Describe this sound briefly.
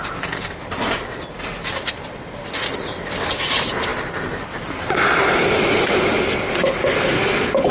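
Scattered clicks, scrapes and rubbing as the ribbed drive belt is worked off the pulleys of a BMW E87 engine by hand.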